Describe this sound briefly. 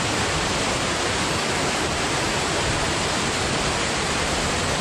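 Cauldron Force waterfall on Walden Beck, a steady, unbroken rush of falling water.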